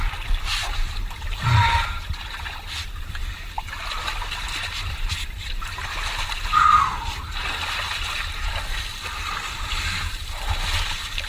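Legs wading through muddy water, with irregular splashes and sloshing and one louder splash about six and a half seconds in.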